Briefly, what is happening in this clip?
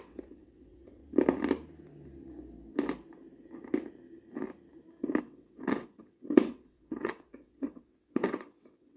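Close-miked mouth sounds of a person eating a soft food.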